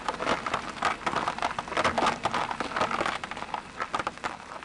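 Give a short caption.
Brittle things crunching and crackling as a car's tyre crushes them: a dense run of sharp cracks that swells and eases several times.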